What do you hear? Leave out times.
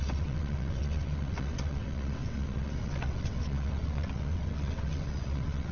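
The pickup's 5.7-litre V8 idling steadily, heard from inside the cab as a low rumble. A few sharp clicks are heard.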